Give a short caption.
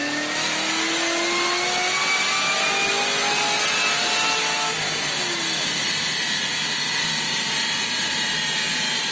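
2013 Camaro ZL1's supercharged 6.2-litre LSA V8, with a road-race rough-idle cam, headers and Magnaflow exhaust, at the top of a wide-open chassis-dyno pull.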